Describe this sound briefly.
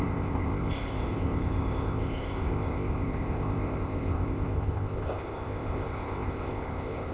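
Bajaj Pulsar 180's single-cylinder engine running while the bike is ridden, over a steady rush of road and wind noise.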